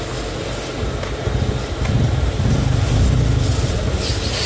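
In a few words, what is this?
vehicle engine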